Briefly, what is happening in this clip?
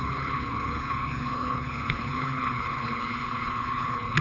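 Ski-Doo Summit X snowmobile's two-stroke engine running at a steady pitch as the sled ploughs through deep powder.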